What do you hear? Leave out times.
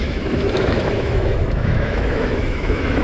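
Wind buffeting the microphone of a GoPro action camera on a mountain bike descending a dirt trail, mixed with the steady rush of the tyres rolling over the ground.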